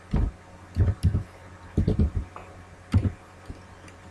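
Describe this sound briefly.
Computer keyboard being typed on slowly, about ten separate keystrokes at an uneven pace.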